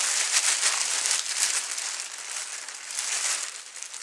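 Plastic bag rustling and crinkling as groceries are handled, most intense in the first couple of seconds and dying down near the end.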